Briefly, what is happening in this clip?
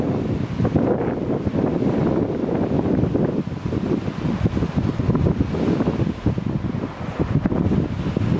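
Wind buffeting the microphone in gusts: a low rumbling noise that swells and dips throughout.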